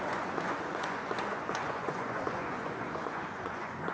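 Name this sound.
applause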